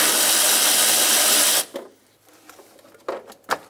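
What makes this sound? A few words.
power ratchet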